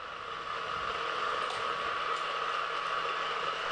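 Motorised booster of a Hot Wheels Criss Cross Crash track, switched on and spinning, giving a steady electric whir that grows louder over the first second and then holds.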